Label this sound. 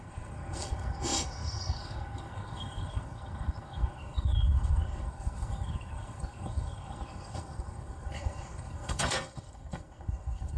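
log splitter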